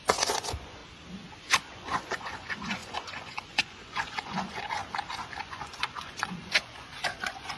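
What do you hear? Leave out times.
Giant panda eating soft orange fruit.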